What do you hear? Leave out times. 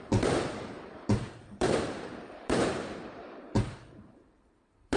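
A 100-shot fireworks cake firing shot after shot.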